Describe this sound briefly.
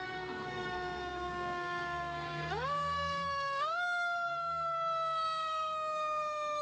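Fire ladder truck's siren over its running diesel engine.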